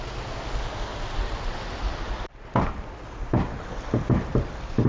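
Steady outdoor wind and handling noise on a handheld camera's microphone while walking, broken by a sudden cut about halfway, followed by several soft, irregular thumps.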